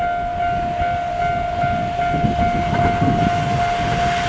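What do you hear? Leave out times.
Level-crossing alarm ringing steadily while a Kintetsu 1259-series electric train approaches.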